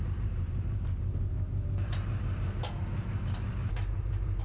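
Pickup truck engine idling steadily, with a few sharp knocks about two and three seconds in.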